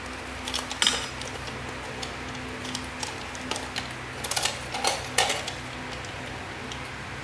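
A metal tubular spring hanging scale handled and turned in the hands: a scattering of light metallic clicks and clinks, over a faint steady hum.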